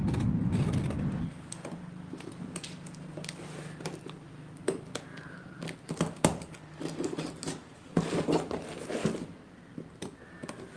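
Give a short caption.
A cardboard shipping box being opened by hand, a pointed tool scraping and picking at the packing tape.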